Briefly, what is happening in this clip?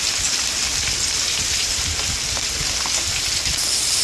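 Flour-coated chicken wings deep-frying in plenty of hot oil: a steady sizzle with many small crackles and pops.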